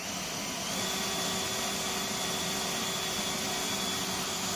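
Master Force 80V brushless cordless leaf blower spinning up and then running at full speed: a loud, steady rush of air with a high motor whine that rises briefly at the start and then holds.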